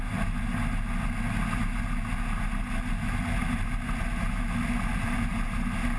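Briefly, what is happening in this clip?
Flex-wing microlight trike in level flight: its rear-mounted pusher engine and propeller drone at a steady, unchanging pitch, mixed with rushing airflow.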